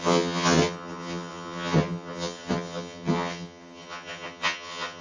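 Packing tape being ripped off a cardboard box, loudest under a second in, followed by the cardboard flaps being pulled open, with scattered scrapes, rustles and taps of cardboard.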